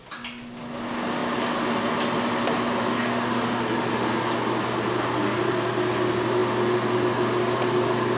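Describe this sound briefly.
Bathroom exhaust fan switched on, running with a steady motor hum and airflow noise.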